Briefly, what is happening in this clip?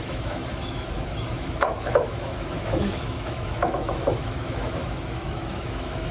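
A wooden spatula knocks and scrapes irregularly against a speckled granite-coated pot as chopped carrots and peppers are stirred and turned.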